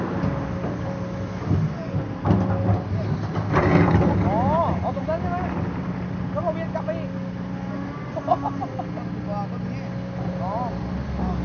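Caterpillar hydraulic excavator's diesel engine running steadily under load as it digs soil and loads a dump truck, with a louder noisy surge about three and a half seconds in.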